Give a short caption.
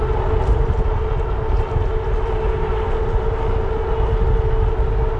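Wind rumbling on the microphone of a moving e-bike, with a steady whine from the electric hub motor of a Jasion EB7 2.0 folding e-bike under power at constant speed.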